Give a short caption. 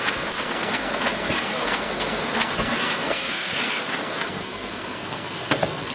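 Automatic cartoning and case-packing machinery running: a steady mechanical clatter, with several short hisses of compressed air from the pneumatic grippers and cylinders and a few sharp clacks as the parts move.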